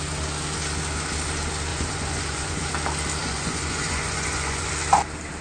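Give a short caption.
Onions, green chillies and boiled chana dal frying in oil in a steel kadai, a faint steady sizzle.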